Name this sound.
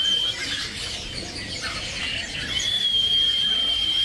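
songbird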